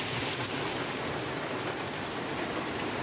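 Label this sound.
rain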